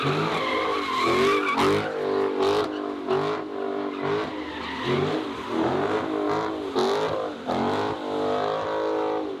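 Car tyres squealing and engines revving as cars spin donuts, with a rap beat underneath.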